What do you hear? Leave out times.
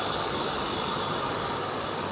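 Off-road vehicle's engine running steadily as it climbs a dirt trail, with a constant high whine over the engine and trail noise.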